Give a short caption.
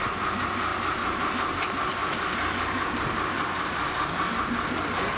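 Sport-fishing boat's engine running steadily, with the rush of the churning wake behind the stern.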